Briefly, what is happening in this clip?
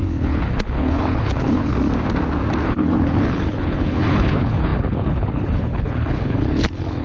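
Dirt bike engine heard from the rider's helmet, its pitch rising and falling constantly as the throttle is worked over a bumpy sand trail.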